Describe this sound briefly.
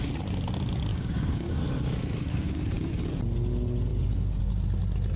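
Cars doing burnouts: engines revving hard with tyre squeal and crowd voices.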